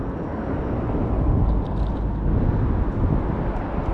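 Wind rumbling on the microphone with road noise during a ride on a folding e-bike, with a few faint ticks.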